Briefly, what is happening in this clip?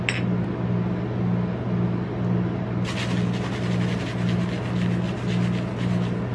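Metal spatulas knocking and clinking on the steel cold plate of a rolled-ice-cream pan.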